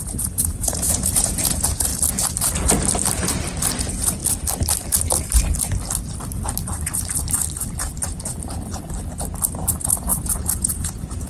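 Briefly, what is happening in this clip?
Domestic rabbits munching fresh leafy greens (lettuce, collard greens, parsley): a fast, continuous run of small crunching chews, with now and then the tear of a leaf.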